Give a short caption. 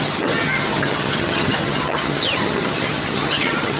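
Outdoor ambience of small birds chirping in short scattered calls over a steady hiss, with a few sharp ticks.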